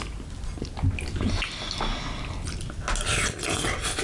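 Close-miked ASMR eating sounds: chewing and wet mouth smacking, with sharp clicks as a metal spoon scrapes and taps inside a glass bowl.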